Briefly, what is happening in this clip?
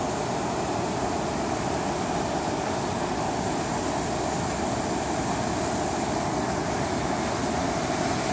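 Jordan River rushing through white-water rapids at high flow.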